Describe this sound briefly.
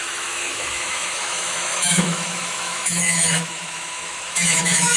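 Power saw cutting car-body sheet metal in stop-start bursts.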